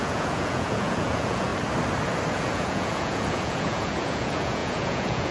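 Fast whitewater river rushing over rapids, a steady hiss of water that cuts off suddenly near the end.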